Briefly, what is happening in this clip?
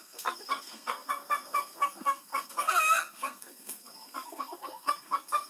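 A flock of caged chickens clucking, many short clucks overlapping.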